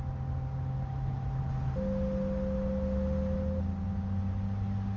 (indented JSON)
{
  "title": "Cologne, Skulpturenpark, Deutschland - What every gardener knows",
  "date": "2013-10-19 16:28:00",
  "description": "\"What every gardener knows\" is an outdoor audio installation of Susan Hiller in the Skulpurenpark Koeln. Strong traffic noise in the background",
  "latitude": "50.96",
  "longitude": "6.97",
  "altitude": "48",
  "timezone": "Europe/Berlin"
}